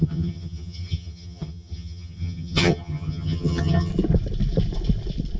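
A speargun firing underwater about halfway through: a single sharp crack, followed by steady low rushing and rumbling water noise.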